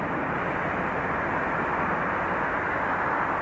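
A train of bogie oil tank wagons rolling past on curved track, a steady rushing rumble of wheels on rails with no distinct clanks or knocks.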